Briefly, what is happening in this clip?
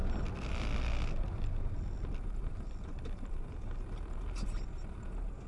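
Car interior driving noise heard through a dashcam: a steady low rumble of engine and road noise.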